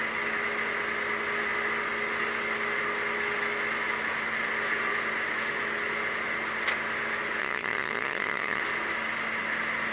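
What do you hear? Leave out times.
Steady hum of an idling lorry heard from inside its cab.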